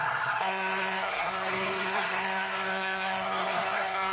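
Emergency-vehicle sirens leading a parade: a short rapid siren yelp, then a long, loud, steady horn blast with a siren warbling faintly beneath it, and a siren winding up in pitch near the end.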